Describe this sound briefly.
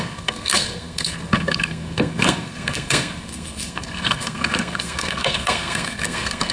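Irregular clicks and small clacks of needle-nose pliers gripping and pulling crimped spade connectors off a coffee machine's power board, with the wires and plastic housing knocking.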